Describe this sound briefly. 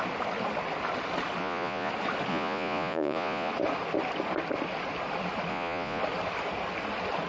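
Shallow rocky stream flowing, a steady rush of water.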